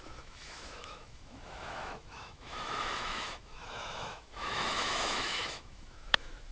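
A person blowing hard and steadily into a smouldering ember in a bundle of fluffed jute twine and dry grass, three long breaths out with quick breaths drawn in between, to coax it into flame. A single sharp click near the end.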